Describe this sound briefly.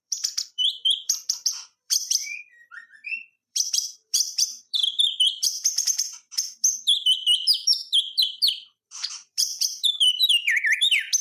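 A male white-rumped shama sings loudly in a long run of varied whistled and chattering phrases with short pauses between them.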